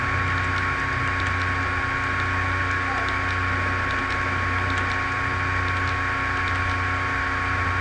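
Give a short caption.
Steady electrical hum made of several faint steady tones over light hiss.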